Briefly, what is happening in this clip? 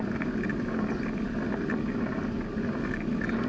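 Steady wind and road noise from a bicycle being ridden, picked up by the camera's microphone.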